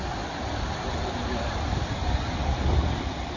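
Water pouring over a small stepped weir, a steady rushing, with wind rumbling on the microphone and swelling about two and a half seconds in.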